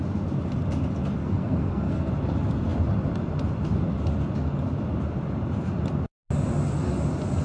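Steady rumble of a moving regional train heard from inside the carriage, with faint ticks and rattles over it. The sound cuts out completely for a moment about six seconds in, then the rumble resumes with a thin high whine added.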